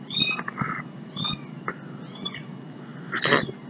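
A cat meowing faintly: three short, high-pitched mews about a second apart. A short breathy noise comes near the end.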